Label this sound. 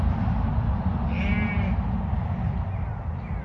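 sheep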